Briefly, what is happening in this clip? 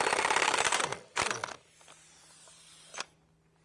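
Air impact wrench with a 1-13/16-inch socket hammering loose the large spindle nut on a tractor final drive. It gives a short burst.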